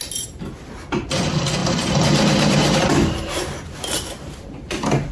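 Juki sewing machine stitching in one short run of about two seconds, going back over the seam where the strap is sewn in to secure it. A few light clicks and fabric rustles come before and after it as the bag is handled under the presser foot.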